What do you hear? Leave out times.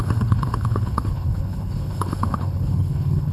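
Airsoft gun firing.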